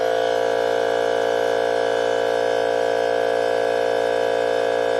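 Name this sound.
air compressor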